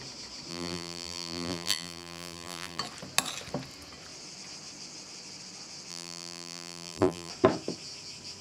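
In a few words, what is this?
knife chopping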